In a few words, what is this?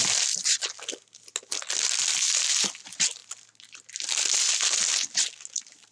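card pack wrapper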